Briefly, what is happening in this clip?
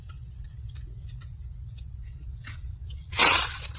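Knife scraping and cutting soil away from freshly dug Amanita mushroom buttons, with dry leaf litter crunching, in three main scratchy bursts.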